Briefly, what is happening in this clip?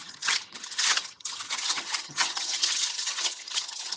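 Clear plastic bag crinkling as it is opened and its contents are pulled out: an irregular run of crackles and rustles.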